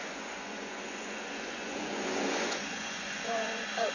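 Steady whooshing noise of an electric fan running in a small room, with a couple of short faint tones near the end.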